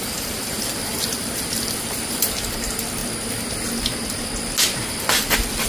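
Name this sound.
knocks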